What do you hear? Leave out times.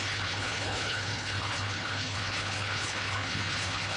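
Steady sizzle of food frying in oil, with a metal spoon scraping and clinking against a frying pan several times as sautéed mushrooms are spooned out of it.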